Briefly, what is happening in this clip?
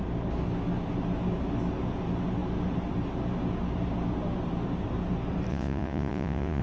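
Inside a Red Line subway car rolling slowly: a steady rumble of wheels on rail with a constant low hum.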